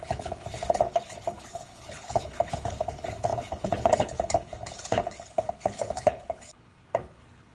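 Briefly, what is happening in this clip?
Wire whisk stirring and scraping in a stainless steel bowl while flour is worked into hot butter and water to make choux dough, the metal bowl giving a ringing note.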